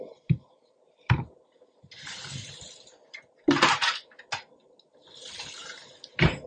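A plastic measuring cup scooping sour cream out of a plastic tub: soft scraping and squelching, twice for about a second, with a few light knocks of the cup against the tub.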